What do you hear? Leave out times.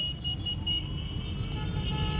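A column of motorcycles riding past on a wet road, engines running in a steady rumble.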